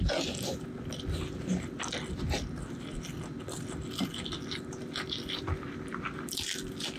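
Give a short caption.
Close-up crunching and chewing of a mouthful of rice and crispy fried strands eaten by hand, in dense, irregular crackles.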